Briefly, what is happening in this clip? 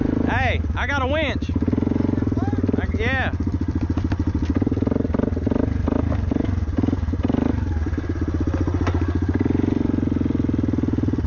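Can-Am ATV engine running steadily as the quad is ridden along dirt trails, with short bursts of voices calling out over it several times.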